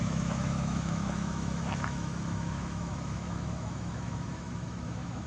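A steady low engine hum, like a motor idling, over outdoor background noise, with one short tick about one and a half seconds in.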